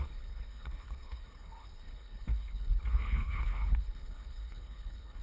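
Wind buffeting a GoPro's microphone as a steady low rumble, with a knock of handling about two seconds in and a brief louder stretch of scuffing movement noise just after.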